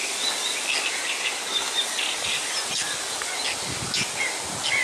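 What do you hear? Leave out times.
Small birds chirping over and over in short, high calls, over a steady outdoor hiss.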